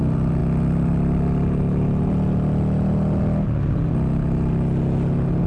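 Buell XB12SS Lightning Long's 1203 cc air-cooled V-twin running under way, heard from the rider's seat. The pitch slowly rises, then drops sharply about three and a half seconds in before it steadies again.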